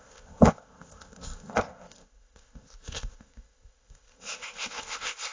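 Two sharp knocks about a second apart, then scattered light clicks, and near the end a second and a half of fast, even rasping.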